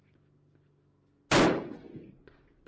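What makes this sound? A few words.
rifle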